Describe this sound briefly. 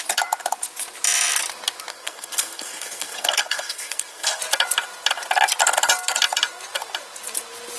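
Irregular clicks, knocks and metallic clinks of hand tools working on a car's rear suspension while a shock absorber is fitted.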